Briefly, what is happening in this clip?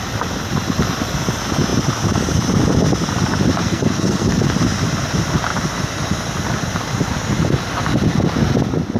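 Wind rushing over the microphone with road noise from a moving vehicle.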